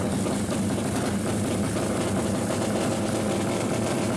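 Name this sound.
motorcycle engine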